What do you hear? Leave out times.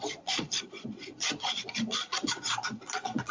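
Scissors cutting a folded sheet of colored paper down its crease, heard as a faint, irregular run of short crisp clicks and scrapes.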